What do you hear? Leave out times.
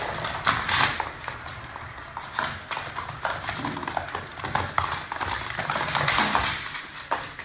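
Chinese Crested puppies' claws and paws clicking and scrabbling on a laminate floor as they run and play-fight, an irregular run of light taps.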